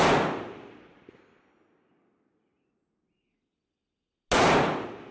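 Two rifle shots from a MAS 49/56 semi-automatic rifle in 7.5×54mm French, one at the start and one about four and a half seconds later. Each shot fades out over a second or two.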